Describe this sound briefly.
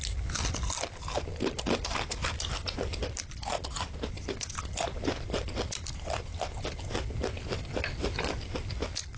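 Close-miked chewing and crunching of food, with many small crunches and mouth clicks over a steady low hum.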